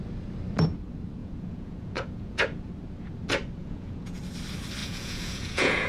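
Hard object knocks as a metal award is handled: a sharp tap with a brief ring about half a second in, then three lighter clicks. From about four seconds in, a long breathy noise of a man breathing in close to the award, louder near the end.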